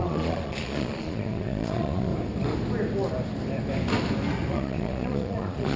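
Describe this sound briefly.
Echoing hockey-rink ambience in a large hall: distant players' shouts and chatter over a steady low hum, with a few sharp clacks of sticks and puck.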